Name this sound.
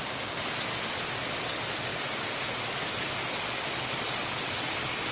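waterfall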